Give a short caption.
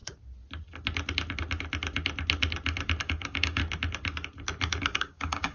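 Mechanical keyboard typing on C3 Equalz Tangerine v2 linear switches (67 g) in a Keychron K6. Some keys are lubed with Krytox 105 and filmed, the rest stock. Dense runs of key strokes come in spells, with a few short pauses.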